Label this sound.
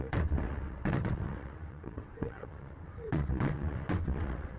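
fireworks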